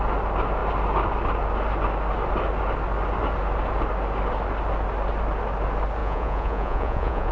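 A train running past in the rain: a steady rushing rumble of wheels and rain, with one sharp knock near the end.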